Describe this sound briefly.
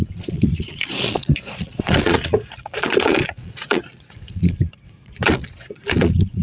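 Handling noise aboard a small fishing boat: a woven plastic sack rustling and shifting, with irregular bumps and knocks and several short, sharp rustles.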